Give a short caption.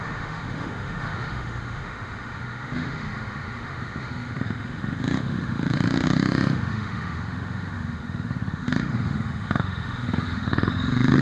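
Motorcycle riding through town traffic, heard from the rider's Yamaha scooter: its engine running under steady road noise.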